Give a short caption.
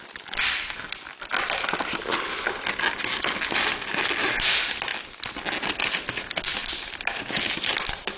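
Stiff clear plastic blister packaging crackling, creaking and snapping as hands pry its tightly sealed shell apart, with many irregular sharp clicks.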